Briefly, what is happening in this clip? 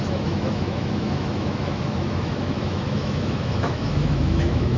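City bus engine running with road noise, heard from inside the cabin as a steady low drone.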